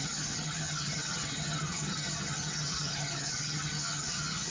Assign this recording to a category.
Sound effects > Other mechanisms, engines, machines